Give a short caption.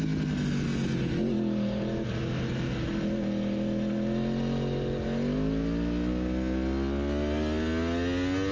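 Yamaha YZF-R1M's crossplane inline-four, catless through a titanium link pipe with a modified stock silencer, heard onboard at speed with wind rush.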